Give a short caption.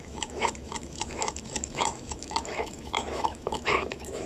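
White shepherd puppy chewing a dried beef Achilles tendon, with irregular crunching and gnawing clicks as its teeth work the hard chew.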